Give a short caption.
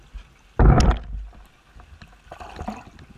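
A GoPro camera in its waterproof housing under the water of a trout pond.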